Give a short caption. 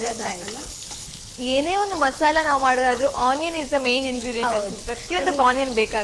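Sliced onions and curry leaves sizzling steadily in hot oil in a nonstick frying pan, with a spatula stirring and scraping them.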